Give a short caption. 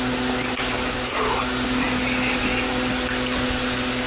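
Close-miked mouth sounds of a man eating spaghetti: slurping and chewing, with a few small wet clicks, over a steady low hum.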